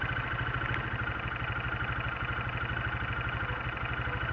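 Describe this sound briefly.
Quad (ATV) engine slowing down to a steady idle.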